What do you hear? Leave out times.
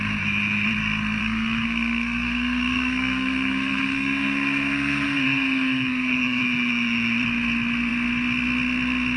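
YCF 125cc four-stroke pit bike engine running hard on track, heard from a camera on the bike, its pitch climbing under throttle and dropping off into corners several times.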